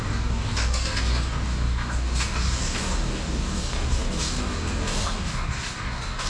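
A steady low rumble, with a few faint, short clicks of a metal spoon against a ceramic soup bowl as she eats.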